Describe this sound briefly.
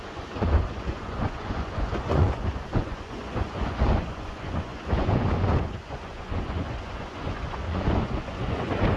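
Hurricane Ian's storm wind and rain.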